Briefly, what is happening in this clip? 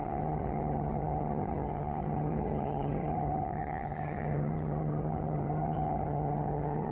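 Onboard sound of a go-kart running hard, its pitch rising and falling over and over as it slows for corners and speeds up out of them. A few short squeals come through along the way.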